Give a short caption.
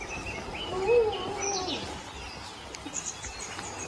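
Outdoor ambience of spliced clips.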